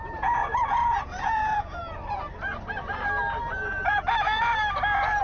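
Several roosters crowing, their crows overlapping one after another.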